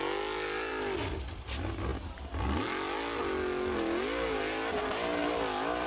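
Formula Offroad hill-climb buggy's engine revving hard, its pitch rising and falling over and over as the wheels spin in loose dirt on a near-vertical slope, with a short drop in revs about two and a half seconds in.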